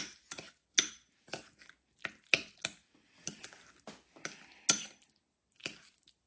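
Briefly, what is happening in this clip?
Kitchenware clinking and knocking.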